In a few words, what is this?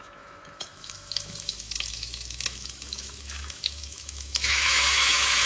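frying food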